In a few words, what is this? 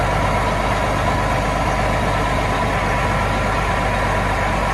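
truck engine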